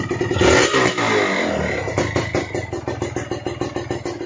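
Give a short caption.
Kawasaki Ninja RR two-stroke single running through its stock, un-debaffled exhaust.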